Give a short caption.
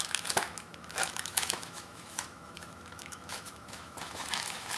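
A paperboard box being opened by hand: scattered sharp cracks and tearing of the glued flaps.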